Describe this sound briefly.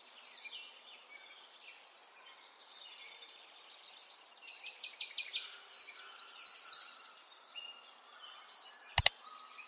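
Birds chirping and twittering in a steady background of small calls.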